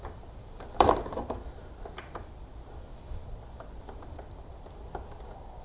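Hands screwing a socket adapter into a garage door opener's light socket: small clicks and taps of plastic and metal, with one louder knock about a second in.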